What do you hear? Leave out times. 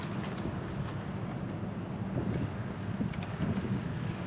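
Steady wind rumble on the microphone of a camera riding along on a bicycle, with city traffic passing.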